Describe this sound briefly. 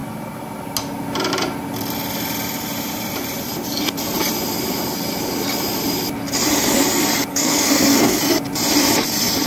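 Wood lathe spinning a solid brass blank while a hand-held turning tool cuts into it.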